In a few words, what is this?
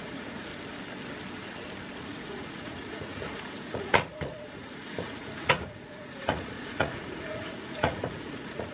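frying pan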